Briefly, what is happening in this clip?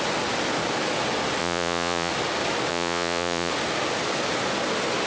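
Mountain stream rushing and splashing as it cascades over boulders in small falls: a steady, even rush of white water.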